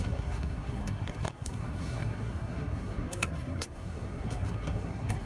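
Lincoln Navigator SUV driving, heard from inside the cabin: a steady low rumble of engine and road noise, with several sharp clicks and knocks scattered through it.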